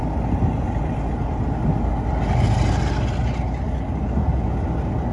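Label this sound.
diesel locomotive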